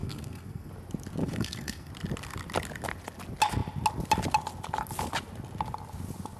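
Quick footsteps and scuffing knocks on concrete as a man runs up to a wall and starts climbing its window ledges, with a row of short high squeaks about halfway through.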